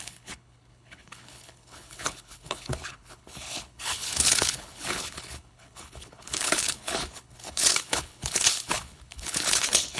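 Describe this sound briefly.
Iceberg slime crackling and crunching as fingers break its dried crust and stretch the foamy slime beneath: dense runs of quick crinkly crunches.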